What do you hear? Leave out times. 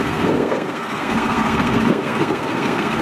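Small engine of a mini tractor running steadily at idle.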